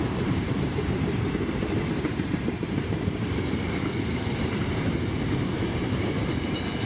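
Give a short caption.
Freight train of flat wagons loaded with steel coils rolling past at close range: a loud, steady noise of steel wheels running on the rails.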